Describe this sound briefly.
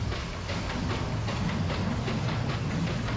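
E10 60 steam locomotive working slowly past at close range.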